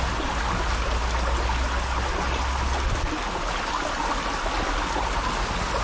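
Small river's water flowing steadily, a continuous rushing and trickling with a low rumble underneath.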